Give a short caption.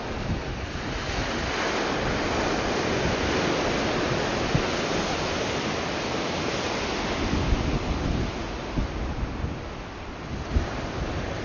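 Wind rushing and buffeting over the microphone: a steady noisy rush with uneven low gusts and a few brief knocks. There is no motor sound, since the model is an unpowered glider.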